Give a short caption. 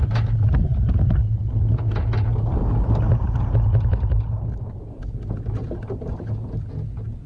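Steady low rumble of a boat being towed on a trailer at road speed, with air rushing past and many sharp rattles and knocks from the boat and trailer over the road.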